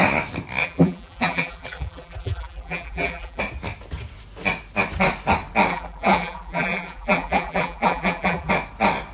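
A puppy chewing a pink rubber toy pig, which squeaks over and over in short bursts, coming faster and more regularly in the second half.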